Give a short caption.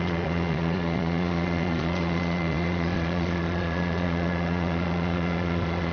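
Kubota 2150 compact diesel tractor running steadily at working speed with a Land Pride rotary brush cutter engaged, mowing grass and brush. A steady drone with a few faint ticks.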